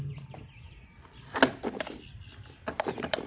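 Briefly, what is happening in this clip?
Knocks and clicks of plastic toy garbage trucks being handled, irregular and sharp.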